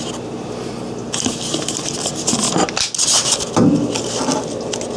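Light rustling and scattered clicks from handling, with one sharp click about three seconds in.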